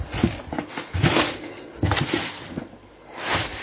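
Rustling and handling of a cardboard cereal box and plastic packaging: a few short crackly swishes with soft knocks in between.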